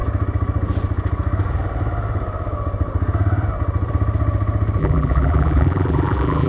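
TVS Raider 125's single-cylinder four-stroke engine running as the bike is ridden, a steady stream of rapid, even firing pulses that grows a little louder near the end.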